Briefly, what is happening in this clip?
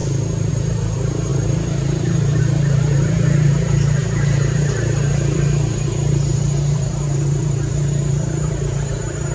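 Outdoor ambience.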